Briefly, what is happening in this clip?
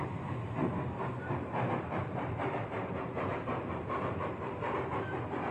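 Manitou & Pikes Peak cog steam locomotive No. 4, an 1897 Baldwin compound, under steam: a steady hiss of escaping steam with a rough exhaust.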